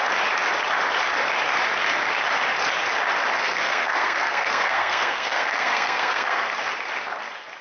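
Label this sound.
audience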